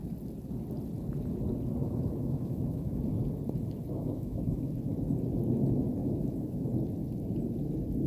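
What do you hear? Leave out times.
Wind buffeting the microphone under a storm.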